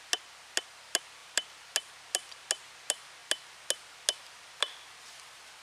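A wooden knife handle used as a hammer, tapping a small wooden wedge into a crack in the end of a log. About a dozen sharp knocks, roughly two and a half a second, stop about four and a half seconds in.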